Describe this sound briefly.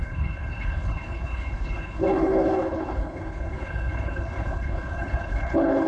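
Air horn of an approaching Canadian National freight train's lead locomotive, a GE C44-9W, blowing the grade-crossing signal.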